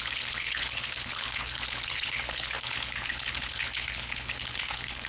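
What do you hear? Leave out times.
An egg frying in a pan.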